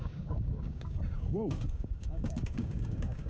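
Wind buffeting the microphone as a steady low rumble, with a run of small clicks and knocks in the middle.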